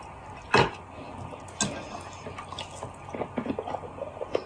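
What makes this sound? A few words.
eating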